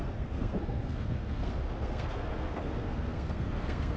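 Wind buffeting the microphone, a loud, ragged low rumble.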